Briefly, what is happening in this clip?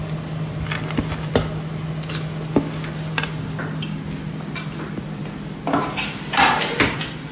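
A spatula scraping through rice and knocking against a non-stick cooking pot, with scattered sharp clacks.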